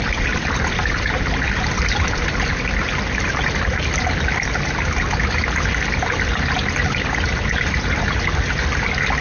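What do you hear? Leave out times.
Small mountain stream trickling over rock into a shallow pool: a steady, gentle babble of running water.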